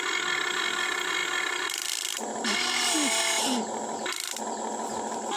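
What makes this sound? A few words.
RC excavator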